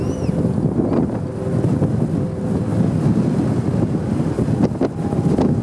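Wind buffeting the microphone on an open chairlift ride, a steady low noise, with a few sharp clicks about a second in and near the end.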